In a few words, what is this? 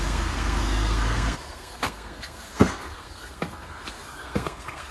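footsteps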